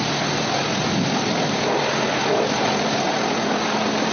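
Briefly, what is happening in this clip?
High-pressure washer jet spraying water over a car's engine bay, a loud, steady hiss. It is rinsing off a dielectric engine cleaner after its soak time.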